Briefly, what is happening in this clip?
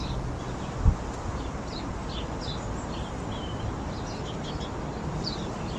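Small birds chirping and calling, many short high notes throughout, over a steady low outdoor rumble.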